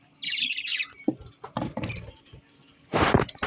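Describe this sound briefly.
Budgerigars chirping in short, scratchy warbling bursts, mixed with several knocks and rustles from handling the cage or nest box.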